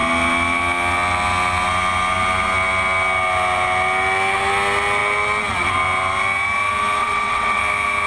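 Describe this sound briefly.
Stock 2004 Honda CBR600RR inline-four engine running under load on track, heard from onboard. Its pitch drifts slowly up and down.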